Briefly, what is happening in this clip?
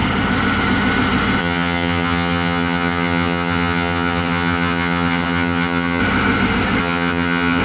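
BMW 740i E38's 4.4-litre V8 idling steadily.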